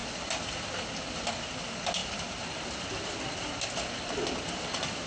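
Steady rain falling on a corrugated metal roof: an even hiss with sharp drip ticks striking the sheeting at irregular intervals, about once a second.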